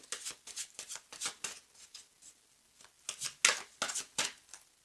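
Tarot deck being shuffled in the hands: a quick run of papery card slaps and flicks, a pause of about a second, then a few louder slaps before it trails off.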